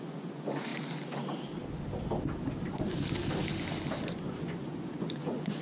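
Baitcasting reel cranked through a lure retrieve, with water lapping at a jon boat and scattered light clicks. A low wind rumble comes in about one and a half seconds in.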